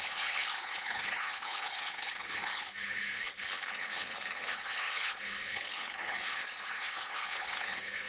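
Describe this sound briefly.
Skew chisel shaving a spinning walking-stick blank on a wood lathe.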